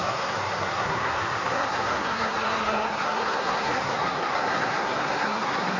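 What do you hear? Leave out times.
1952 Mack LM truck's engine running, its pitch rising and falling as it is revved and driven.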